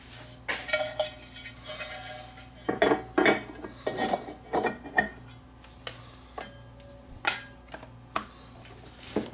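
Metal platter of a Technics SL5200 direct-drive turntable being set onto its spindle by hand and its rubber mat laid on, with an irregular string of metallic clinks and knocks, busiest in the middle.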